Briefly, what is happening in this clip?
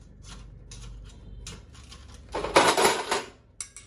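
Small metal parts and tools clinking and rattling as hands rummage in a tin of parts and plastic bags.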